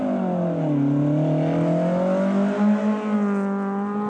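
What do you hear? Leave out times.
Rally car engine revving hard.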